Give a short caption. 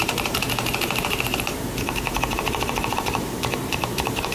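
Rapid runs of key presses on two Gateron Ink Black Silent linear switches in a carbon plate, one lubed with liquid Teflon and one stock: soft, damped clacks in quick bursts with short pauses between. A high ring rides on the presses, which the uploader puts down to the stock switch's springs ringing like bells, where the lubed switch's spring is silent.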